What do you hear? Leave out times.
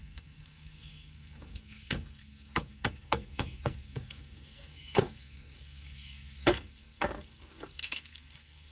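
Water running, with sharp knocks and clatters coming in short quick runs.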